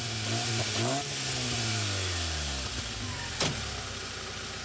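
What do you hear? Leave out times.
Alfa Romeo 145's Twin Spark four-cylinder engine blipped through a series of quick revs and one longer one, heard at the tailpipe of its new custom, part-stainless exhaust.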